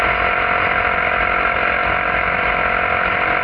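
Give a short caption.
SYM XS125-K motorcycle's single-cylinder four-stroke engine running steadily while riding, with wind rumbling on the microphone.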